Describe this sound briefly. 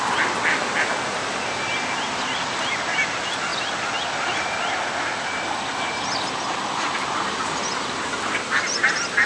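Mallard ducks quacking in short rapid bursts, several times, over the faint, thin peeping of ducklings.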